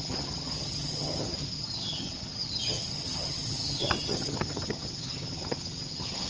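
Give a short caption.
Insects trilling steadily and high-pitched, with short falling chirps now and then and a few faint clicks.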